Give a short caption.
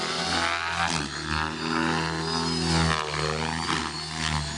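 Align T-Rex 600E electric RC helicopter spooling up.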